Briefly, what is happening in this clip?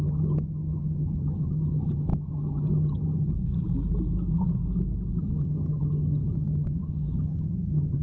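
Muffled low rumble of water against a camera's microphone held underwater in a swimming pool, steady throughout.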